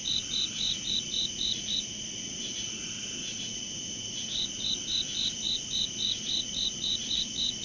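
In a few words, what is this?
insects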